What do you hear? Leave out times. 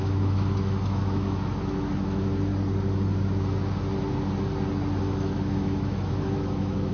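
A small gasoline engine of outdoor yard equipment running steadily.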